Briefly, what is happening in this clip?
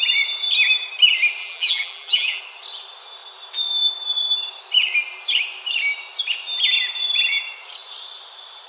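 A small songbird singing.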